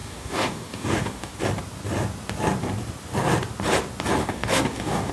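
Palette knife scraping acrylic paint across a canvas in a run of short, faint strokes, about two a second.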